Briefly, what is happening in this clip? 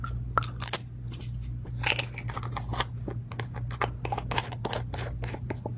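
Small clicks and taps from a fountain pen and glass ink bottle being handled while the pen is filled with ink.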